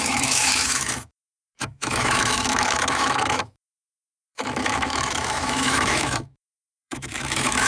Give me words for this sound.
Sound effects > Other
Granular stone pushed onto a concrete surface. * No background noise. * No reverb nor echo. * Clean sound, close range. Recorded with Iphone or Thomann micro t.bone SC 420.